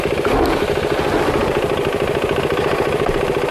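Motorcycle engine running at low revs with a steady, even beat. A single knock about half a second in, and a short click near the end.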